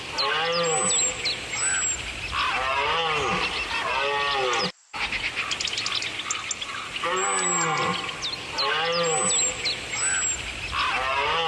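An animal's drawn-out calls, about seven in a row, each rising then falling in pitch and lasting about a second. There is a short dropout about four and a half seconds in, after which the same run of calls repeats.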